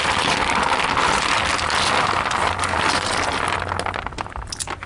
Espace culturel Assens, Nussernte trocknen
Assens, Nüsse trocknen lassen, Brunnengeräusche